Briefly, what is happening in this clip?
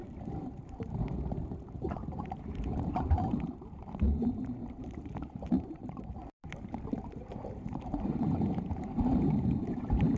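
Muffled underwater water noise picked up by a camera held below the surface: irregular low gurgling and bubbling as the swimmer moves.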